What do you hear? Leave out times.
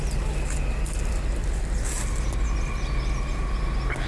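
Outdoor ambience: a steady low hum and hiss.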